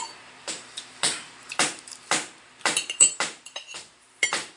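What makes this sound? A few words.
cutlery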